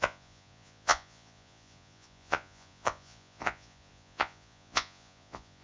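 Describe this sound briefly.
Silicone pop-it fidget toy bubbles pressed in with a finger one at a time, each giving a sharp pop.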